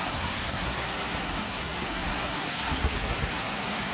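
Water pouring over a concrete check dam into a rocky stream: a steady rushing sound.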